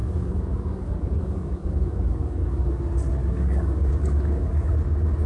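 Steady low rumble of outdoor background noise, with a few faint ticks about two and a half to four seconds in.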